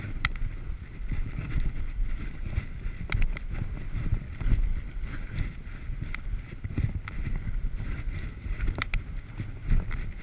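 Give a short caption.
2013 Blizzard Bonafide skis sliding and turning on snow, with wind rumbling on a helmet camera's microphone.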